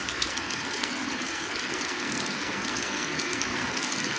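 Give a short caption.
Steady rain falling: an even hiss scattered with many small drop ticks.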